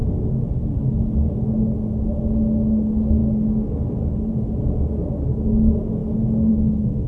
Puerto Percy, Primavera, Magallanes y la Antártica Chilena, Chile - storm log - puerto percy pier pipe drone
Puerto Percy, abandoned pier, rusty handrail inside pipe, wind SW 20km/h, ZOOM F!, XYH-6 cap
Campamento Puerto Percy, build by the oil company ENAP in 1950, abandoned in 2011. (Within the last two years the history substance was shrinking. Wild building material extraction destroyed the place dramatically.)
Región de Magallanes y de la Antártica Chilena, Chile